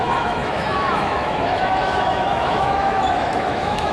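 Steady din of many overlapping voices from a crowd of spectators in a large hall, with some dull thumps underneath.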